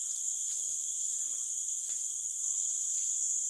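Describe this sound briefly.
Steady, high-pitched chorus of forest insects buzzing without a break.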